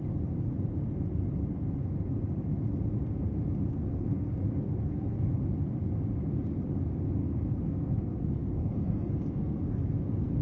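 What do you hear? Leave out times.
Cabin noise of an Airbus A320neo climbing just after takeoff: the engines and rushing air make a steady, loud, deep rumble, heard from a window seat inside the cabin, with a faint steady whine above it.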